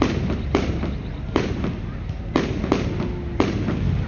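Fireworks display: aerial shells bursting in sharp bangs, about eight of them at irregular intervals of roughly half a second to a second.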